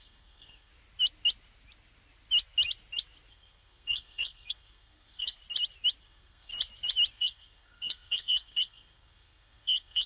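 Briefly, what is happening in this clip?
Rain quail calling.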